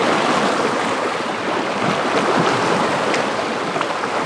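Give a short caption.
A motorboat's engine drones in a steady tone.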